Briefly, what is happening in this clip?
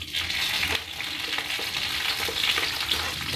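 Fresh curry leaves frying in hot oil with mustard seeds in a kadai.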